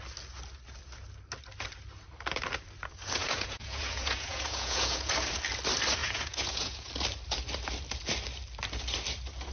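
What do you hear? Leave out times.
Irregular rustling, crinkling and crackling, with scattered sharp crackles and brief quieter gaps.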